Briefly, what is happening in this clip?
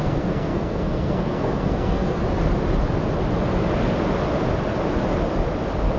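Wind buffeting the microphone over breaking surf.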